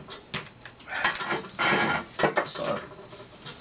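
Rustling and a few sharp knocks from objects being moved about on a desk, mixed with brief low muttering.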